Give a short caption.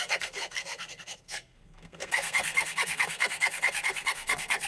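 Traditional wooden frame saw cutting hardwood by hand in quick back-and-forth strokes, in two long runs with a short break between.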